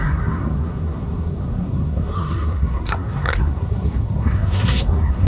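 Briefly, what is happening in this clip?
Tarot cards being handled and flipped, giving a scatter of short sharp clicks and snaps, with a few short pitched calls in the background and a steady low hum under it all.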